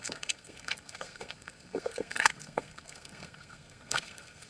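Wet handling noises of hands working a raw whole chicken on a wooden chopping board: scattered soft squelches, slaps and knocks, with the loudest cluster about two seconds in and another knock near the end.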